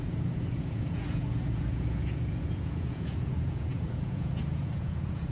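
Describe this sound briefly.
Steady low mechanical rumble, like a running engine, with a few faint clicks.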